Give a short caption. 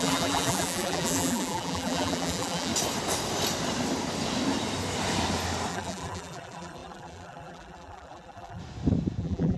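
An electric multiple-unit (EMU) local train passes close by.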